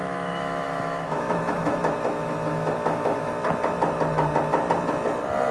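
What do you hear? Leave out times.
A truck's diesel engine running at idle, heard in a few clips that cut abruptly from one to the next.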